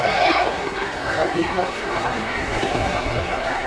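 A large crowd of men's voices, many people speaking and calling out at once and overlapping, with no one voice standing clear.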